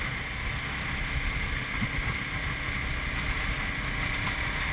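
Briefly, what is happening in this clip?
Wind rush buffeting the microphone of a Honda CBR250R (MC41) riding at a steady cruising speed, with the bike's single-cylinder engine running underneath. It is even and unbroken throughout.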